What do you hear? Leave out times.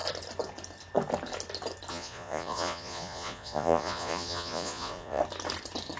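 A person drinking water from a bottle in a long series of gulps, with the water gurgling in the bottle and a throat sound at each swallow.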